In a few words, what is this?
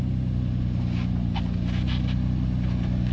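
SUV engine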